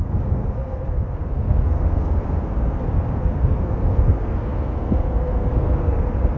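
Wind buffeting the microphone: a steady low rumble with a faint, even hum running through it.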